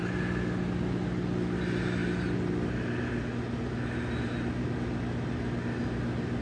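Steady low electrical hum from a running mains-powered appliance, with a light hiss over it.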